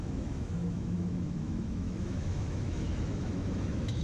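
Rushing whitewater of a river rapids ride channel: a steady, loud, low roar, with a brief click about four seconds in.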